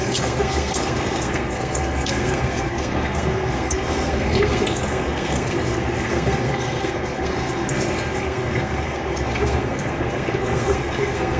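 Tap water running into a sink with splashing and drips as a face is rinsed off after a razor pass.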